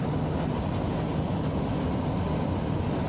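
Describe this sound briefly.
Steady road noise and low engine drone heard from inside a moving car.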